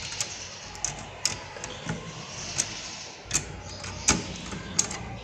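Screwdriver and hands working a CPU heat sink loose from a computer motherboard: scattered clicks and knocks of tool and metal fasteners, the loudest a little past three and a half seconds in.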